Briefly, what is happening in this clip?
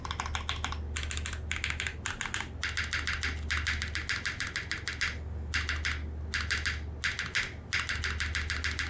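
Fast typing on a freshly built 60% custom mechanical keyboard with lubed Alpaca linear switches, tuned and lubed stabilizers, a tape mod and plate foam.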